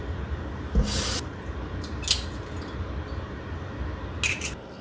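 A waterglassed hen's egg being cracked by hand over a bowl: a few sharp shell cracks spread over several seconds, with a wet squish as the egg comes out.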